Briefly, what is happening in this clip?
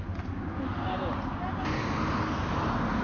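Road traffic: cars going by on a road, with indistinct voices of people around.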